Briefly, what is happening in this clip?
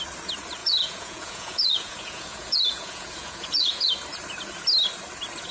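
White-eye (kecial kuning) calling.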